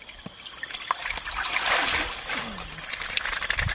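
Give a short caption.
Water sloshing and trickling.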